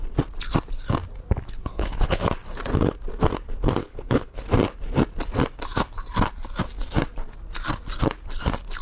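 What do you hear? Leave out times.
Crushed ice being bitten and chewed.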